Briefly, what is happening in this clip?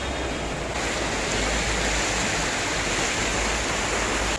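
Steady rush of the fast-flowing Swat River over rocks.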